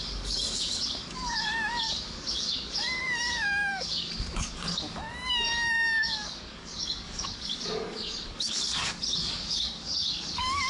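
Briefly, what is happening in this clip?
A kitten meowing.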